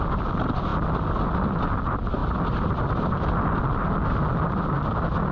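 Strong wind buffeting the camera microphone during a high-wind windsurfing run: a loud, steady rumble with no let-up.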